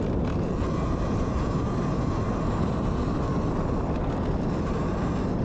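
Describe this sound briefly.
Talaria Sting electric dirt bike accelerating.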